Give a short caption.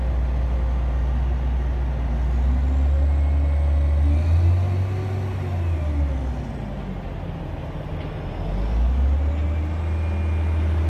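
Heavy diesel engine running steadily at a low drone.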